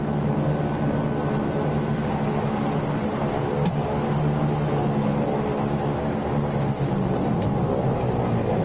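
De Havilland Canada DHC-6 Twin Otter's Pratt & Whitney PT6A turboprop engines and propellers droning steadily, heard from inside the cabin while the aircraft is on the ground after landing.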